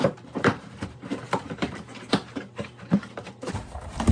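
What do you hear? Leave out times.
A cardboard box being opened by hand: stiff flaps bending and rustling and tape being cut with scissors, in a string of short scrapes and clicks.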